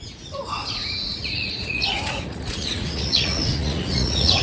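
Birds chirping and calling in a string of short whistled notes, starting about half a second in, over a steady hiss of rain.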